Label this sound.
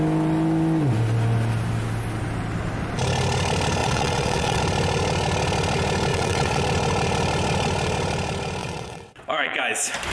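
truck engine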